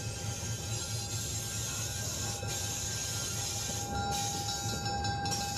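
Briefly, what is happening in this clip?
EMD SW9 switcher locomotive's V12 diesel engine running as the locomotive rolls past close by, with a steady high whine over the engine noise.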